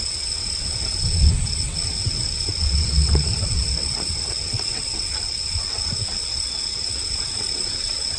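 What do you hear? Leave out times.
Steady high-pitched insect chirring made of two drones at different pitches.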